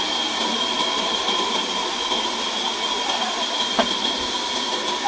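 Sawmill machinery running steadily: a continuous hiss with a steady high whine, and a single sharp click about three and a half seconds in.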